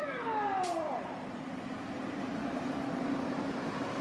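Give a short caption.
Fire engine siren wailing.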